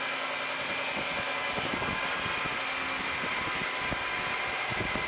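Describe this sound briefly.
Aerial ladder fire truck's diesel engine running steadily.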